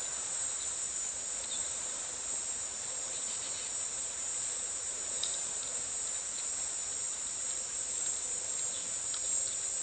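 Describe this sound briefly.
Steady high-pitched drone of insects shrilling in dry bush.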